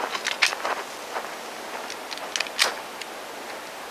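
Mostly quiet, with a few faint, short clicks and scuffs from a man moving into position with a pistol in hand; the clearest click comes nearly three seconds in.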